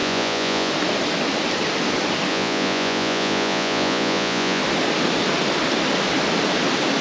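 Wind blowing through the riverside trees, a steady, even hiss with no gusts or breaks.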